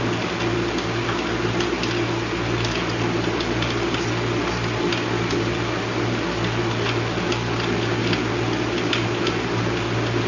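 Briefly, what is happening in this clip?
Stylus tapping and sliding on a tablet's glass screen while writing: scattered light, irregular ticks over a steady low hum.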